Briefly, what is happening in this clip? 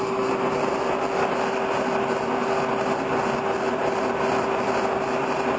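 Horizontal boring mill running under power, its drive giving a steady whine over a loud, even wash of machine noise, during a final turning cut on a shaft.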